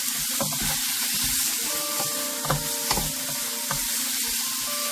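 Chopped tomatoes, onions and green chillies sizzling steadily in hot oil in a non-stick frying pan while being stirred with a wooden spatula, which knocks against the pan a few times.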